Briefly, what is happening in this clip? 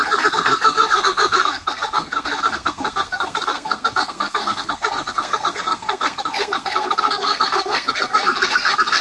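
Chukar partridges calling over each other in a long unbroken stream of rapid chuckling notes: the 'hıngırma' challenge call of males contesting one another.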